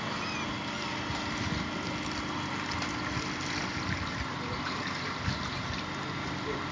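A small motor running steadily, with water splashing and trickling as a dip net full of tilapia fingerlings is pulled from the pond and lowered into a bucket.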